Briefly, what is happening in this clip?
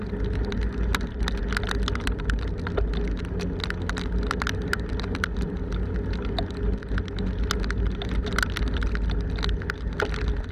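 Strong wind buffeting the microphone of a bike-mounted camera in a loud steady rumble, with rain striking the camera in many sharp ticks and a steady hum from the moving bicycle.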